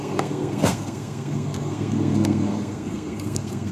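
Steady low mechanical hum, like a motor running, that swells a little about two seconds in, with a light knock a little under a second in while the camera is being moved.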